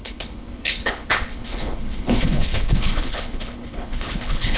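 Two dogs, a dachshund and a beagle mix, playing on a hardwood floor. A scatter of sharp clicks comes in the first second or so, then a louder stretch of dog noises about two seconds in.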